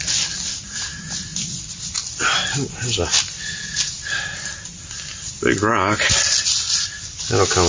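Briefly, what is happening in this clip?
Digging a hole in clay soil by hand: irregular scrapes, knocks and scoops of earth.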